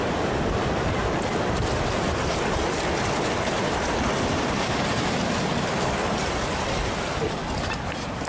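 Water pouring in a steady stream from a plastic jerrycan into a metal cooking pot, stopping a little over two-thirds of the way through. A few short knocks come near the end.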